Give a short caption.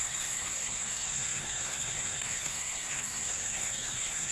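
Steady outdoor forest background with a high, even hiss, and a few faint clinks of a metal spoon scooping food out of a metal cooking pot.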